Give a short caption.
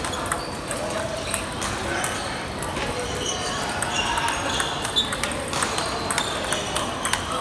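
Table tennis balls clicking repeatedly off paddles and tables in rallies.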